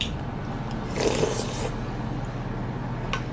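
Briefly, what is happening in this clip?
A person eating pork and rice soup: slurping broth and noodles and chewing, with a few light clicks of a spoon and chopsticks against the bowl.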